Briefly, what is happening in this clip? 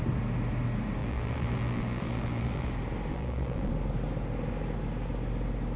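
Steady low machinery hum aboard a container ship under way, with some wind on the microphone.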